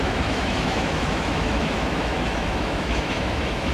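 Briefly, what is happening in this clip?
Freight train of flat wagons rolling slowly away over the rails.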